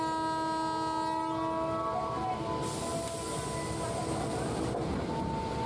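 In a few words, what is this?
train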